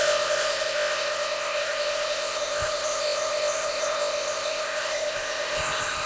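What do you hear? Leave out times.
Handheld vacuum cleaner with a brush nozzle switched on.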